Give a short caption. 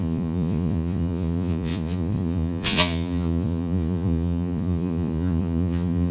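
Hoof knife paring horn from the sole of a horse's hoof.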